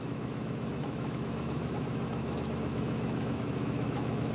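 Classic Lada four-cylinder engine idling steadily with an even, rapid pulse, running with its oil drained and the sump drain plug out.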